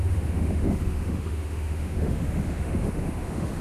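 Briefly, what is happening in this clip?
Wind buffeting the microphone: an uneven low rumble that swells and dips throughout.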